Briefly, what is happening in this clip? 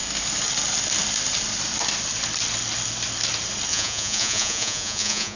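Small Lego electric motor running, turning wheels that pull paper off a roll, a steady whirring hiss with scattered clicks and rattles as the K'nex seismograph frame is shaken.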